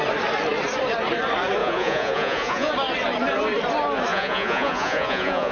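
Crowd chatter: many people talking over one another at once, a steady babble of overlapping voices with no single voice standing out.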